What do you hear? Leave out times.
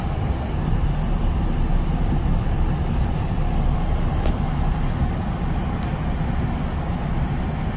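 Steady low rumble inside the cab of a Ram pickup truck driving on a snow-covered road: engine and tyre noise.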